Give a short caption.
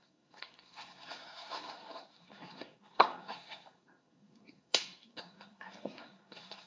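A knife slitting open a mailer envelope, and the envelope's paper rustling and crinkling as it is torn and handled, with a few sharp clicks and knocks.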